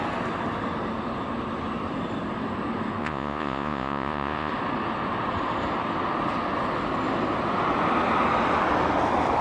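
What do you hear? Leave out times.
Street traffic with a tram and a car approaching.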